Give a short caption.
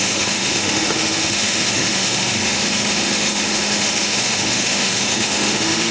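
Bench grinder running with a wire wheel brushing grime and buildup off an old brass shower-valve stem assembly held against it: a steady, loud hiss of wire on metal over the motor's hum.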